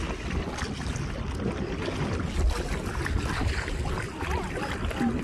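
Wind buffeting the microphone out on open water, a steady low rumble, with a single sharp thump about two and a half seconds in.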